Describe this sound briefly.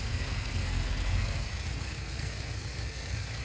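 Hyundai dump truck's diesel engine running steadily while the truck tips its bed to dump a load of soil.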